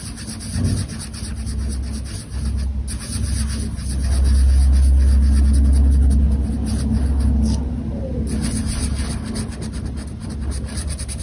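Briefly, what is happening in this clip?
Marker scribbling on paper as circles are coloured in, faint, with brief pauses between strokes.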